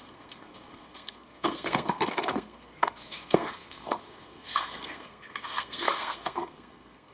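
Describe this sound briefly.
A cardboard box being unpacked by hand: its paper sleeve sliding off and the box flaps being opened, with irregular scraping and rustling of cardboard and a few sharper knocks.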